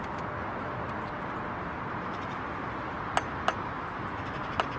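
Three sharp metallic clinks, two close together about three and a half seconds in and one more near the end, as a hand tool knocks against fittings on a metal water standpipe. They sound over a steady outdoor hiss.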